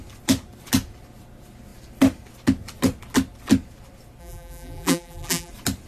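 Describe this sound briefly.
Baseball trading cards snapping one after another as they are flicked through a stack by hand, in uneven runs of sharp clicks.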